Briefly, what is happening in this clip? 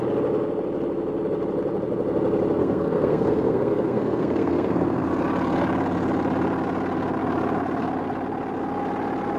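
A steady engine drone running without a break.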